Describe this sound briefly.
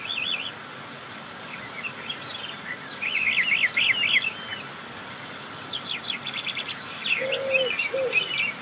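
Bird chorus: several birds chirping and trilling.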